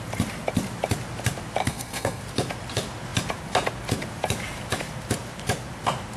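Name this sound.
hand tamper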